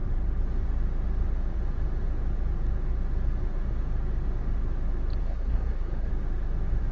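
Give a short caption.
Steady low rumble with no distinct events.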